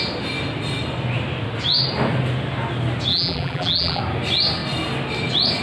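A small bird chirping repeatedly, about six short rising chirps at uneven intervals, over a faint steady low hum.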